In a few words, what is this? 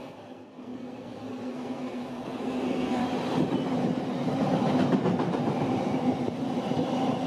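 freight train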